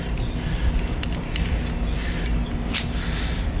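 Small metallic clicks from a brass profile lock cylinder and its key being handled, with one sharper click about three seconds in, over a steady low rumble.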